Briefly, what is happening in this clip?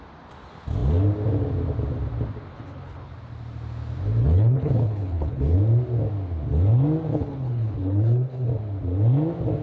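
BMW G20 M340i's 3.0-litre turbocharged straight-six through a Remus cat-back sport exhaust with valves, in Sport mode with the valves on auto.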